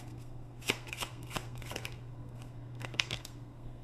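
Tarot cards being shuffled and handled, with a few crisp snaps of card about a second in and again near three seconds, over a steady low hum.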